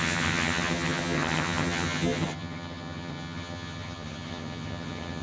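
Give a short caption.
Pickup truck driving through deep floodwater: the engine running under a loud, continuous rush and splash of water thrown off the wheels.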